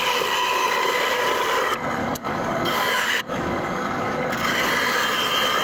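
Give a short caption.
A walnut hammer-handle blank being shaped by a tool cutting or abrading the wood.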